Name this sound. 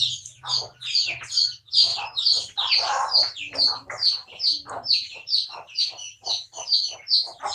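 bird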